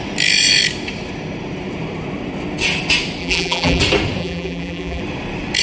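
Automatic double-head saw blade sharpening machine running through its cycle with a steady hum. Two short, high hissing bursts come about five seconds apart, with a cluster of mechanical clicks and knocks between them.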